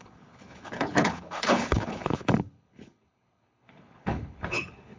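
Car door being opened and handled: a run of latch clicks, clunks and rattles, broken by a moment of silence, then more clunks and a short high squeak near the end.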